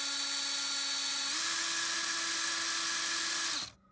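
Cordless drill running steadily as it bores a small hole through a dash trim panel. Its motor pitch steps up slightly about one and a half seconds in, and it stops about three and a half seconds in, followed by a short click near the end.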